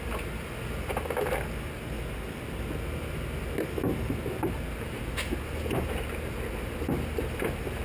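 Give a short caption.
Irregular clicks, taps and knocks of hand work with parts and tools, some coming in quick runs, over a low steady hum.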